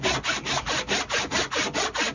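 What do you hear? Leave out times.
An old, rusty hand saw cutting through a wooden board in rapid, evenly spaced back-and-forth strokes, each stroke a rasping scrape.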